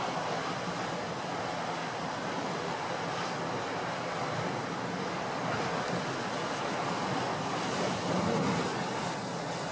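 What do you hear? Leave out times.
Heavy storm surf breaking on a rocky shore in strong wind: a steady rush of breaking waves that swells as bigger waves come in.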